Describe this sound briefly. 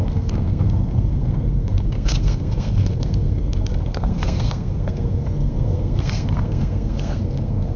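A car driving, heard from inside its cabin: a steady low rumble of engine and road noise, with a few light clicks and knocks scattered through it.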